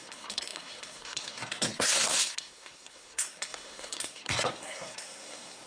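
Hard salt soap being pried out of a soap-mould divider: a series of sharp clicks, knocks and scrapes, with a loud crackling scrape about two seconds in and another sharp crackle later on.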